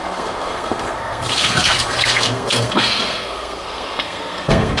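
Liquid trickling and dripping through a hanging bag of mashed grain into the brew kettle below during the sparge. A single knock near the end.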